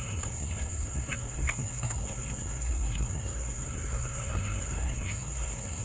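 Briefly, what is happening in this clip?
Insects droning steadily at a high pitch, with scattered mouth clicks and smacks as cooked snake meat is bitten and chewed.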